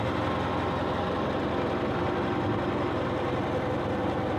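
A 1927 Model T Ford four-cylinder engine running steadily as the Model T fire truck drives along, heard from on board.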